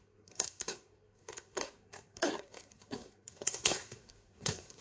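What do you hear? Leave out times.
Scissors snipping through a stiff plastic blister pack around a padlock.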